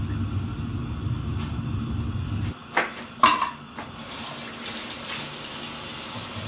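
A steady low rumble, then two sharp knocks about two and a half and three seconds in, followed by a kitchen tap running into a stainless steel sink.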